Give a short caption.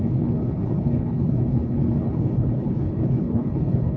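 Steady in-flight cabin drone of a Boeing 737's turbofan engine, heard from a window seat beside the engine.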